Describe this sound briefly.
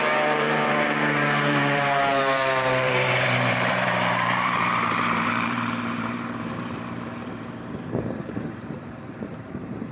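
Cessna 206 floatplane's six-cylinder piston engine and propeller at full takeoff power, growing steadily louder as it runs along the water toward the listener.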